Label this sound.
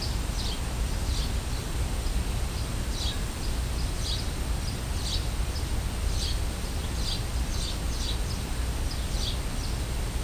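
bird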